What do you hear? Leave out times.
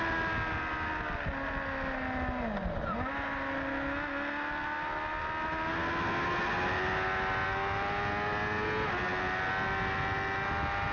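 Suzuki GSX-R600 inline-four engine at high revs, heard from on board at track speed with wind rush over the engine note.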